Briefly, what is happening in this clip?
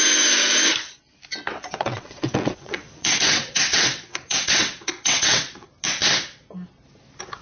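A power tool's motor running in several bursts.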